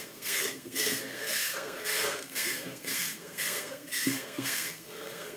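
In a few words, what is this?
hair brush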